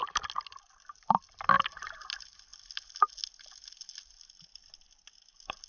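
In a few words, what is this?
water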